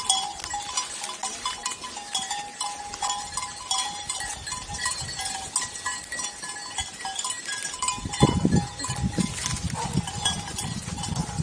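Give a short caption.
A grazing flock of sheep: bells ringing and clinking steadily among the animals, with bleats now and then.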